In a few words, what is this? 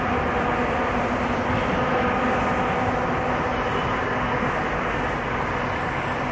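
road traffic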